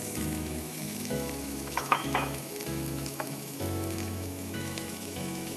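Boiled carrots and cauliflower frying in hot oil in a frying pan, a steady sizzle.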